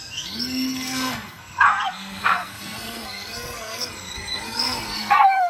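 A dog barking in short excited bursts, about three times, the last one a longer bark that drops in pitch. Underneath runs the steady, slightly wavering whine of an electric RC plane motor, which rises in pitch early on.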